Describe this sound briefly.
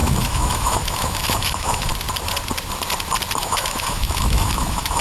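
Hoofbeats of a Standardbred horse moving along a grass and dirt trail, a run of soft clip-clops.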